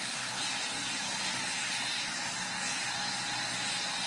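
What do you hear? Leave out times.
Twin-turbine engines of a New Jersey State Police AgustaWestland AW139 helicopter running on the ground with its rotors turning: a steady high whine over a loud, even rush.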